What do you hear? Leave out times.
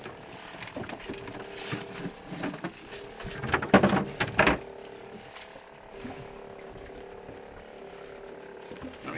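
Small fishing boat's engine running with a steady hum.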